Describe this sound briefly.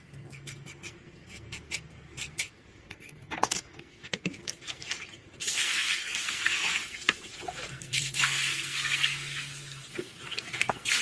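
A blade scraping bristles off a pig's head in many short, quick strokes.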